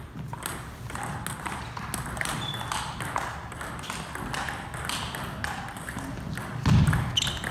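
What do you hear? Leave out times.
Table tennis rally: the ball clicking off the paddles and the table in quick, irregular succession.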